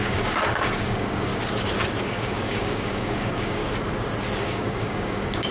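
Wax-sealing tools being handled: a quick cluster of light clicks about half a second in, then a single sharp tap near the end as the copper wax-melting spoon is set into the wax melting pot. A faint steady hum underneath.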